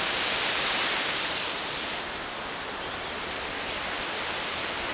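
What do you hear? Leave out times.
Ocean surf breaking and washing up a sandy beach.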